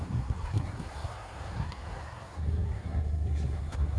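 Wind buffeting the microphone: a low, uneven rumble that grows stronger about two and a half seconds in.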